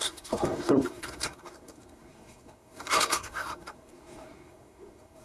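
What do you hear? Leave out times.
Marker pen scratching a line onto a square steel tube, with short scrapes and knocks as the tube is handled.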